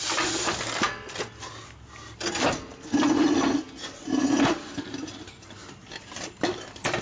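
Metal clanking and scraping in several separate bursts as a Jeep Wrangler YJ rear axle housing is hauled out from under the vehicle.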